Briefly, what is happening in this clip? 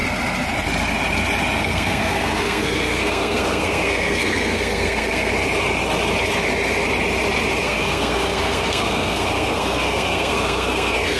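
A Powertrac Euro tractor's diesel engine runs steadily while a reaper binder cuts and ties wheat.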